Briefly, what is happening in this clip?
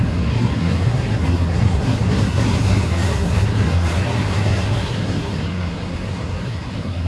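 Double-stack intermodal well cars loaded with containers rolling past on the rails.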